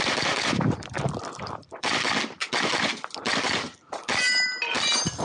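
Pistol-caliber carbine firing a string of quick shots in several bursts, with pauses between target arrays. About four and a half seconds in, two hits are followed by steel plates ringing.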